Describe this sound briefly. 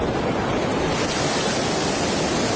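Ocean surf breaking and washing up the beach, a steady loud rush, with wind buffeting the microphone.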